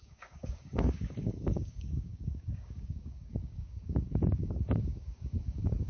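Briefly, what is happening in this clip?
Wind buffeting the microphone in uneven gusts, with water splashing as a person wades and swims across a shallow bayou.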